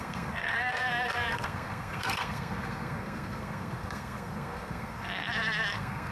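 Sheep bleating twice, a wavering call of about a second and then a shorter one near the end. Between them come two sharp knocks close together, the loudest sounds.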